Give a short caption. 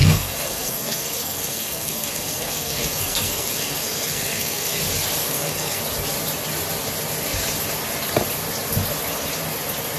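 Wet, gel-coated hair being brushed and smoothed by hand, heard as a steady soft hiss with a few light clicks.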